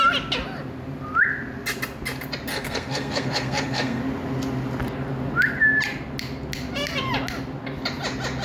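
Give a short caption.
Indian ringneck parakeets calling: short upward-sweeping whistles and squawks, again and again, between runs of rapid clicking chatter.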